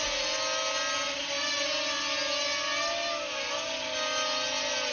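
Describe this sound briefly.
Parrot Rolling Spider minidrone's small quadcopter propellers whining steadily in flight while carrying a star ornament.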